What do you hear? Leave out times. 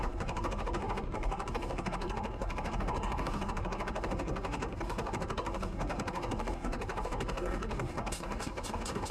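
Antique two-cylinder vertical gas engine running with a fast, even mechanical clatter.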